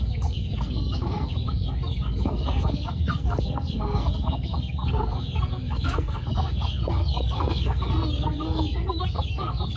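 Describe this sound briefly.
A flock of young chickens and hens calling while they feed: a dense run of rapid, high peeps and clucks.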